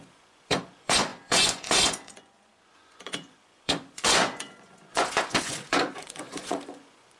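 Rubber mallet striking a deep-well socket to drive a crankshaft seal into the crankcase of a Stihl SH86C blower engine. There are four quick blows about half a second in, then more scattered knocks, with a cluster of lighter ones near the end.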